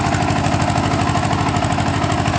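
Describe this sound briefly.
Eicher farm tractor's diesel engine running steadily under load while it pulls a tine cultivator through soil.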